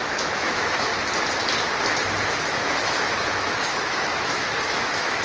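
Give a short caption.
Storm rain falling steadily.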